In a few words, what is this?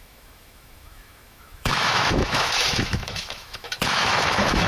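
shotgun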